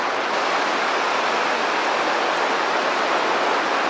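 The McKenzie River's white-water rapids rushing, a steady, even wash of water noise.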